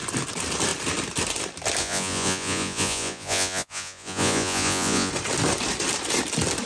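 Plastic instant-noodle packets crinkling and rustling as hands shift and arrange them in a drawer. The rustling breaks off briefly about halfway and dies down near the end.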